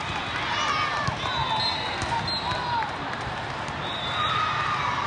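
Indoor volleyball being played in a large, echoing hall: sharp ball contacts and short squeaks, typical of court shoes, over the steady chatter of a crowd.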